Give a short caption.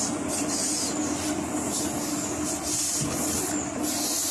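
Hand balloon pump inflating a long modelling balloon.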